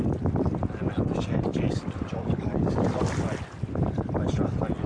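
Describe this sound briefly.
Water rushing and splashing along the hull of a rowing scull, with wind buffeting the microphone. The noise swells and eases over and over with the rowing strokes.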